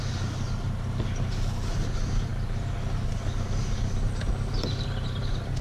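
Mercury 25 two-stroke petrol outboard idling steadily, choke in and fast-idle lever down. A single sharp click about four and a half seconds in.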